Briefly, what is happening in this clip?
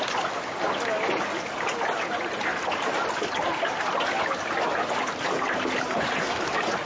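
Water splashing and trickling along a sailboat's hull as it sails, with many small knocks.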